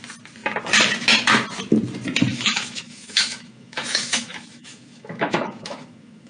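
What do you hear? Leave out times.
A sheet of printer paper being folded back and forth into a fan shape and creased.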